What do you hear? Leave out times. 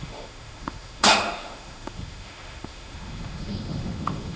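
Tennis ball struck by rackets and bouncing on the court during a rally.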